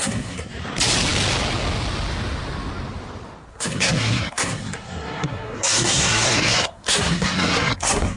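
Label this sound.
artillery gun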